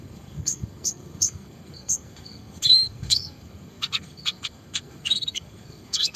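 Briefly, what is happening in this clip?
Red siskin (Spinus cucullatus) singing. Fast chirping trills open and close the passage.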